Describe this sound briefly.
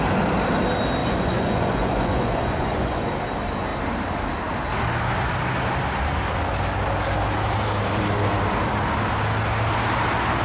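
Street traffic noise with trams moving along street tracks.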